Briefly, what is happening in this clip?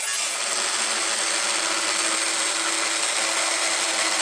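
Electric angle grinder grinding a steel knife blade.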